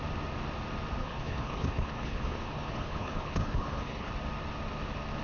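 Steady background hiss with a faint hum, broken by a few sharp clicks, the loudest about three seconds in.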